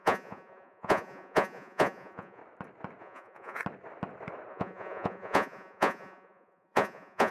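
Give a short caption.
Carbine firing a fast string of shots, about fifteen sharp cracks in quick pairs and singles, each trailing a short echo.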